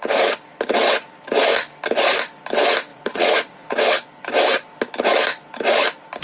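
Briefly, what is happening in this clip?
Steel kitchen knife pulled again and again through the fine ceramic wheel slot of a MinoSharp 3 Plus water sharpener.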